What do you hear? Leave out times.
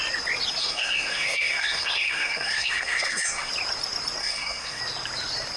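Outdoor nature ambience: birds chirping and calling in scattered bursts over a steady high-pitched drone.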